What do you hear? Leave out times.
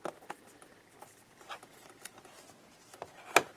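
Scattered soft clicks and taps of fingers handling a smartphone and its cardboard box tray while the phone is lifted out.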